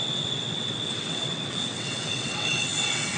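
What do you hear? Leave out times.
Railroad cars rolling past, with a steady low rumble under high-pitched wheel squeals at several pitches that come and go.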